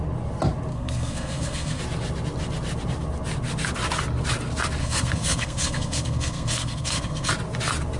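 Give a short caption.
Sponge and fingertips rubbing quickly back and forth over a leather jacket panel, working a liquid dressing into the leather.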